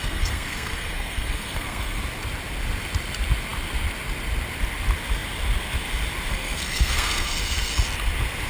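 Shallow seawater sloshing and lapping, with wind buffeting the camera microphone.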